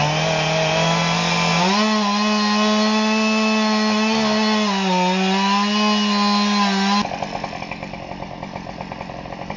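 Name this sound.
chainsaw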